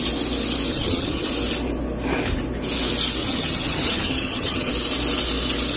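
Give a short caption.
Aerosol can of heavy-duty oven cleaner hissing as it sprays foam onto a glass stovetop. The spray runs in long stretches.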